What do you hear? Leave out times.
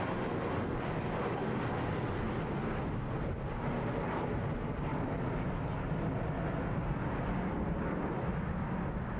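Steady jet engine noise from an airliner, an even rumble with no sudden changes.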